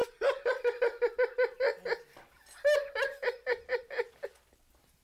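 A man laughing loudly in two long runs of quick 'ha-ha-ha' pulses, about five a second, with a short breath between them.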